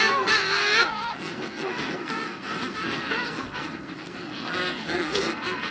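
Penguins calling: a loud, wavering call that ends about a second in, followed by fainter overlapping calls from the colony.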